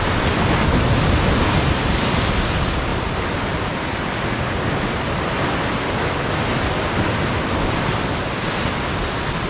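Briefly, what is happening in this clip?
Ocean surf washing and breaking against a lava-rock shoreline.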